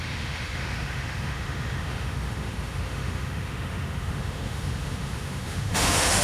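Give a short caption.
Heavy diesel vehicle engines idling with a steady low rumble, changing across shots.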